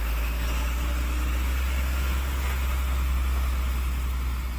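Loaded cargo truck's engine running as the truck drives slowly past close by: a loud, deep, steady drone that starts to fade near the end.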